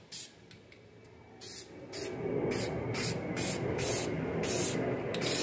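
Aerosol spray paint can (Brownells Aluma-Hide) hissing in short bursts as the nozzle is pressed and released, about two to three bursts a second, with a pause of about a second early on. From about two seconds in, a steady low noise rises underneath the spraying.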